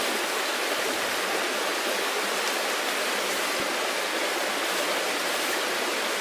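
Shallow mountain stream flowing over a stony bed, a steady, even rushing hiss.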